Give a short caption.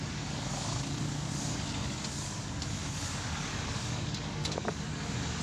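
Engine and road noise heard from inside a crowded passenger jeepney in motion: a loud, steady low rumble with voices in the background.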